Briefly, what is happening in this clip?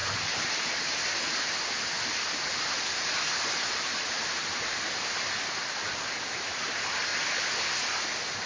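Heavy rain pouring and strong wind blowing through palm trees and shrubs, making a steady, dense rushing noise.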